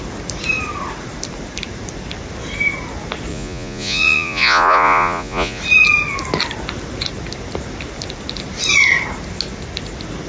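A tiny kitten mewing while suckling from a milk bottle: about five short, high, falling cries, the loudest around the middle, with small wet clicks of its mouth on the bottle's nipple in between.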